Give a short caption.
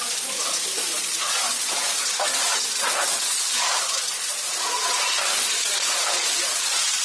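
Rice and chopped onion sizzling in hot oil in a wide pan, with a spatula scraping and stirring through them in repeated strokes: the rice being sautéed until translucent, the first stage of a paella.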